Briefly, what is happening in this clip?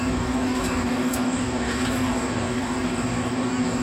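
Wood-pellet grill's fan running in startup mode, a steady hum with one constant low tone.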